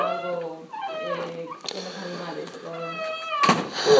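A person's voice, faint and high-pitched, speaking with rising and falling pitch, away from the recording phone. A sharp bump near the end, louder than the voice.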